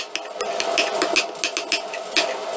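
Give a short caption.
Kitchen knife dicing onion and tomato on a chopping board.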